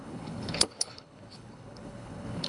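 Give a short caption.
Hand tools clinking against metal parts in a truck's engine bay: a dozen or so sharp, irregularly spaced clicks and clinks, some with a short ring.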